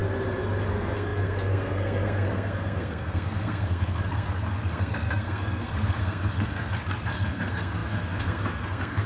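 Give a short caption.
Puppy growling in play while tugging a rope toy.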